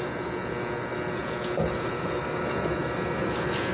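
Induction cooktop humming steadily under a stainless steel pot of broth, with one sharp knock about two seconds in.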